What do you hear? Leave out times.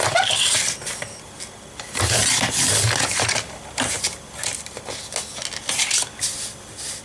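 Sliding paper trimmer cutting cardstock, along with sheets of card being slid, rubbed and shuffled on the trimmer bed and cutting mat. The sounds come in several short bursts of scraping and rustling with brief pauses between them.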